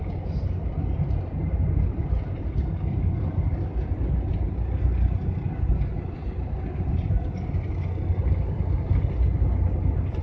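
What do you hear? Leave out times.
GAZelle van driving on an asphalt road, heard from inside the cab: a steady low rumble of engine and tyre noise.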